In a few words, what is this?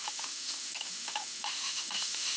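frying food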